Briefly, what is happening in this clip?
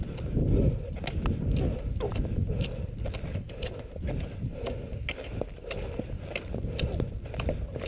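Nordic skiing on a snowy trail: skis swishing over the snow and ski poles planting in short irregular clicks, over a steady low rumble of wind and movement on the body-worn microphone.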